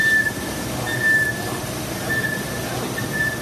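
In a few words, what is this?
carpet washing machine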